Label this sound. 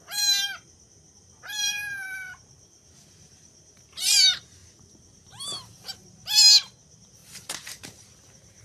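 kitten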